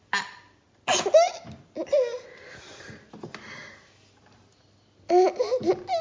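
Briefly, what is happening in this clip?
Baby boy laughing hard in repeated bursts, with two short pauses.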